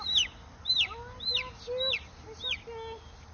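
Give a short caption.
Young chicken peeping loudly over and over in distress as it is grabbed and held.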